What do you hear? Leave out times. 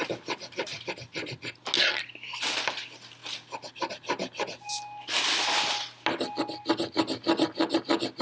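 A pencil scribbling fast back and forth on paper as a drawing is shaded in.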